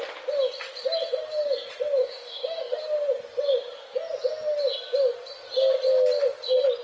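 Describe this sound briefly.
Morning birdsong.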